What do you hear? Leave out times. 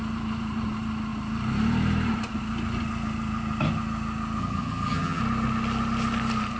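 Mitsubishi Pajero TR4's four-cylinder engine running at low revs as the lifted SUV crawls up through deep erosion ruts.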